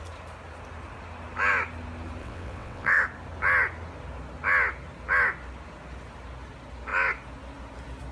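Crow cawing: six short caws, spaced unevenly, some in quick pairs.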